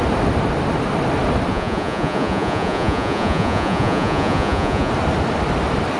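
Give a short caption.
Steady rushing noise of ocean surf and wind, heaviest in the low end, with no separate calls or knocks standing out.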